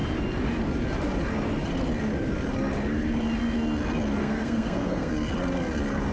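Kawasaki 650SX two-stroke twin engine in a stand-up jet ski, running under way, its pitch rising and falling as the throttle changes, over the hiss of water spray and wash.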